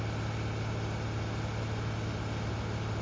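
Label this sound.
fire truck engine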